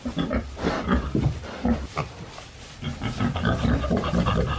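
American Guinea hogs and piglets grunting in short, irregular bursts as they nose about in hay bedding, the grunts coming thicker near the end.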